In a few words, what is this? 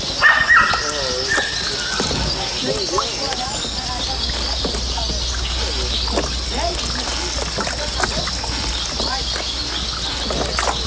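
outdoor ambience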